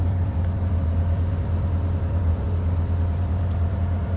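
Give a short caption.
Heavy diesel engine idling steadily, a low even drone.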